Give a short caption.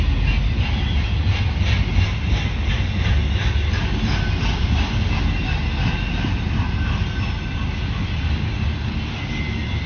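Norfolk Southern intermodal freight train's loaded container well cars and spine cars rolling past. There is a steady heavy rumble of steel wheels on rail.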